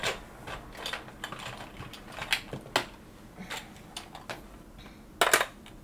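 Small plastic zip bags being handled and shuffled, giving faint crinkles and scattered light clicks, with a sharper double click about five seconds in.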